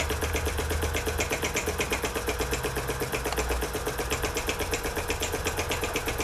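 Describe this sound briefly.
Liney 1 miniature single-cylinder oscillating steam engine running fast, a rapid, even ticking of its exhaust beats over a steady hum.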